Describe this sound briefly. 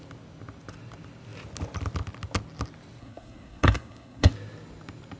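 Cheap wire cutters nipping at the plastic push-in rivets of a small encoder housing: scattered sharp clicks and snaps.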